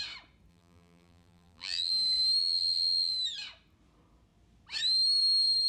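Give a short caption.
Lure call for the Brazilian teal (ananaí) blown in long, even whistles.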